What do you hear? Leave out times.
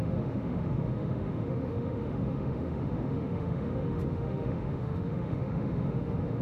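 Steady cabin noise of an airliner in flight: engine and airflow noise, heaviest in the low end, with a faint constant hum over it.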